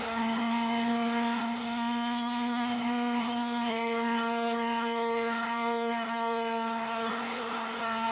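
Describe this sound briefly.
Corded electric sander running steadily as it sands a fiberglass- and epoxy-coated wooden canoe paddle, its motor pitch shifting slightly a few times as it is worked along the wood.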